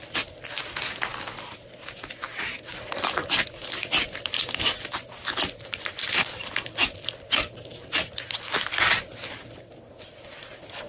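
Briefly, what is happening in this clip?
Hands squeezing and kneading a large mass of glossy slime: a dense crackle of sticky clicks and small pops, coming in bursts with short pauses between.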